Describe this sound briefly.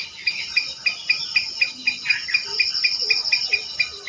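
Insects trilling steadily.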